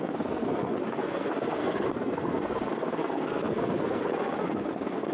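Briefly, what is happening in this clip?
Six-blade Mondial 40 cm, 140 W floor fan running on its lowest speed, a steady rushing of air with the airflow buffeting the microphone.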